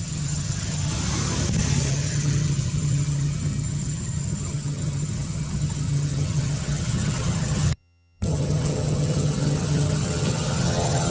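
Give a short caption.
Steady outdoor road-traffic noise.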